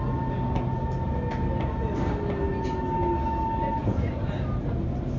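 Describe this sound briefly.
Inside a C151 MRT train pulling into a station: a steady rumble from the car with a falling whine from the traction motors as the train brakes.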